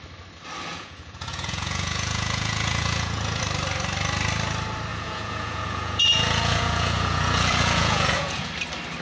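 Swaraj 855 FE tractor's diesel engine working under the weight of a fully loaded soil trolley, getting loud about one and a half seconds in and easing off near the end. A short, sharp, high-pitched sound about six seconds in is the loudest moment.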